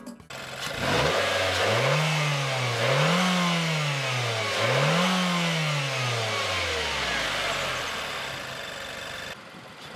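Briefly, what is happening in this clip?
Nissan Juke Nismo's 1.6-litre DIG-T turbocharged four-cylinder engine revved repeatedly while stationary.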